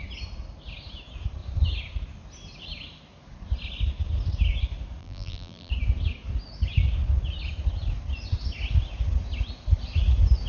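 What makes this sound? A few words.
chirping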